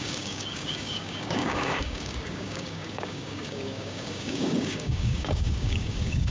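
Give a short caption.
Knives cutting and peeling rambutan skins: scattered sharp clicks and crackles.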